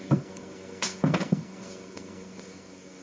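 A few short, sharp knocks: one a little under half a second in, then a quick cluster of three or four about a second later. A steady low hum runs underneath.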